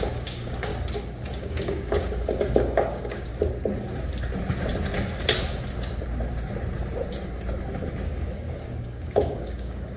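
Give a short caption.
A flock of feral pigeons crowded together, pecking, scuffling and flapping, with cooing.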